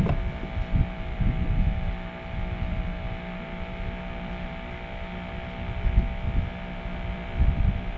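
Electric motor driving a fishing kayak, running with a steady hum of several fixed tones, over uneven low rumbling.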